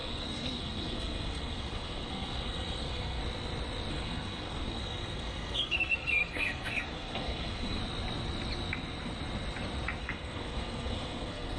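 Male Baltimore oriole singing a short phrase of whistled notes that slide up and down, about six seconds in, followed by a few brief single notes. A steady low rumble runs underneath.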